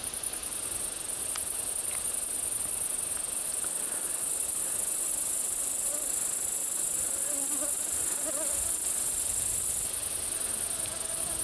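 Steady, high-pitched chorus of grasshoppers and crickets chirring in meadow grass. A few faint wavering calls come in about five and a half to eight and a half seconds in.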